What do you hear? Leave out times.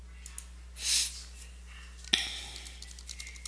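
Computer keyboard keys clicking as a short password is typed, ending with one louder sharp click. A brief breath-like hiss comes just before, over a steady low hum.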